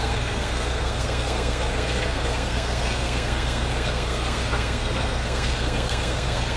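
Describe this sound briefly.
Steady trickle and patter of water running down inside aquaponic grow towers, over a constant low hum.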